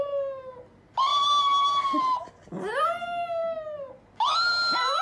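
Chihuahua howling: four long howls one after another, each about a second, rising and then sliding down in pitch. Near the end two howls overlap.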